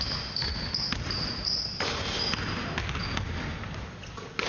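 Basketball bouncing on a hardwood gym floor, with short sneaker squeaks, over a steady low rumble.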